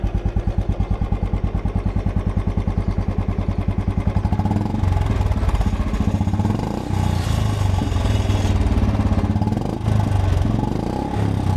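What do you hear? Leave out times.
Royal Enfield Bullet 350's single-cylinder engine running at idle just after a cold first start of the morning, with its steady low thumping beat.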